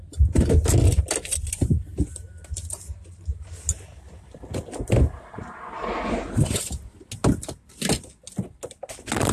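Irregular clicks and jingling rattles of keys and small things being handled inside a parked car. A car drives past about six seconds in.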